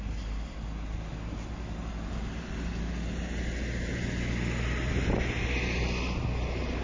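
Road traffic: a car passing on the adjacent road, its tyre noise swelling louder over a few seconds and fading near the end, over a steady low rumble of wind on the microphone. One brief thump about five seconds in.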